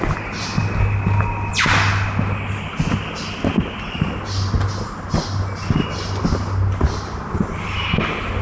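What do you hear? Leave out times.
Footsteps of a hiker walking at a steady pace on a dirt forest track strewn with leaf litter, faint and regular.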